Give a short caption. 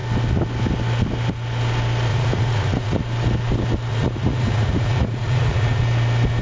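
1988 Carrier "Round One" central air conditioner's outdoor condenser running: a steady low hum from the compressor under the rush of air from the top-mounted condenser fan.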